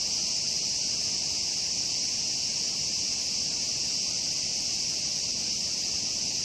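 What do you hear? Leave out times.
A steady, high-pitched chorus of insects calling without a break.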